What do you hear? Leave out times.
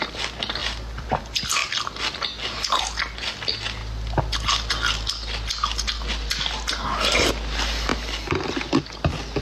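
Close-up eating of small snails in their shells: sucking the snails off a metal spoon and chewing, with frequent sharp clicks of shells and spoon against the jar.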